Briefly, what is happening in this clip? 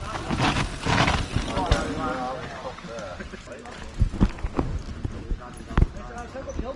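Riders' voices talking and calling at a distance, with scattered knocks and rattles from mountain bikes rolling over dirt and roots.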